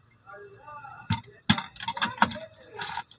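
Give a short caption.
Small hard objects handled on a shop counter: scattered light clicks.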